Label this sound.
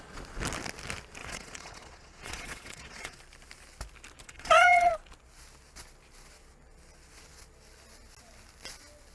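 cat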